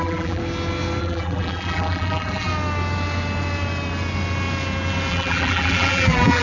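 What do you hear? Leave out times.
Homemade radio-controlled F-22 model plane's motor and propeller whining in flight.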